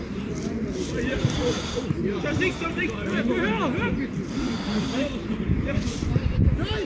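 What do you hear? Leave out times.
Scattered shouts and chatter from players and spectators at a football match, with no clear words, over a low rumble.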